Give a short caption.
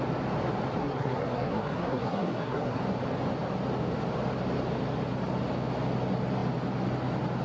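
Bus engine running steadily through a newly built exhaust that exits under the floor beside a rear wheel, a constant low engine note with no revving.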